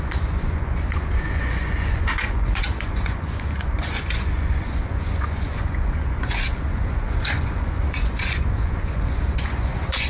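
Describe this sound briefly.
Metal spoon scraping and clinking against a ceramic bowl as it stirs and scoops fruit in a chili dip. The clicks come at irregular moments.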